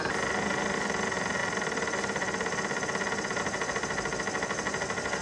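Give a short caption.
3D crystal laser engraving machine running while its green laser engraves inside a glass crystal block: a steady mechanical buzz with high, fixed whining tones and a fast, even pulsing.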